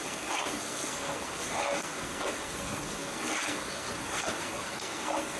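Footsteps rustling through dry leaf litter and undergrowth, about six steps roughly a second apart, with a single sharp click near the end.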